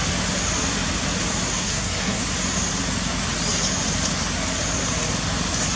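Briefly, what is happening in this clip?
Steady low rumbling background noise.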